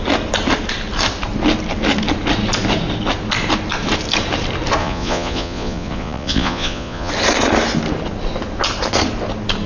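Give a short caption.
A person eating pork curry with rice close to the microphone: chewing and biting, with many short sharp mouth clicks and some crunchy bites.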